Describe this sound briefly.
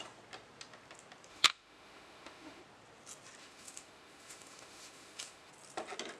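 Clicks, knocks and light rattles of an LG monitor's plastic and metal stand parts being handled and taken apart, with a screwdriver pressing the release tab.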